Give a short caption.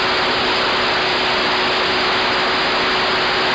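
Radio-controlled model Sopwith Pup in flight, heard from on board: a steady rush of wind noise with the constant drone of its motor and propeller held at one pitch throughout.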